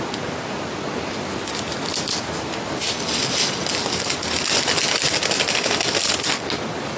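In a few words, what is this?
plastic packet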